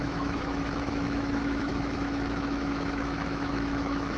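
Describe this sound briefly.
Bulk bag unloader machinery running: a steady mechanical hum with a held tone.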